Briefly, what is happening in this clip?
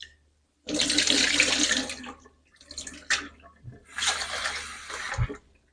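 Tap water running and splashing into a saucepan and a stainless steel sink as roasted mung beans are rinsed, in three stretches with short pauses between, the first the loudest.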